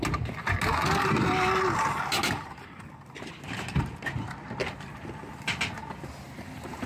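Wheels rolling over skate ramps and concrete, loudest for a second or so shortly after the start, with a few sharp clacks of scooter and skateboard landings scattered through.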